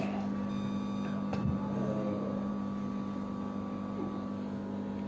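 Steady low electrical mains hum with a fainter, higher steady tone that stops about four and a half seconds in. A single soft click comes about one and a half seconds in, and a faint, indistinct voice is heard about two seconds in.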